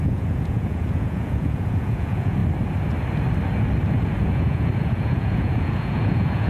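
Boeing 737 jet engines at takeoff power as the airliner accelerates down the runway: a steady low rumble, with a faint high whine coming in about halfway.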